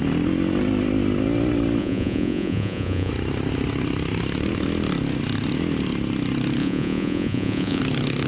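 Dirt bike engine running at low speed, its pitch rising and falling a little as the throttle is worked.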